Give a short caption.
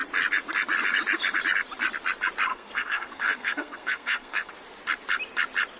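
A flock of ducks calling continuously: many rapid, overlapping quacks.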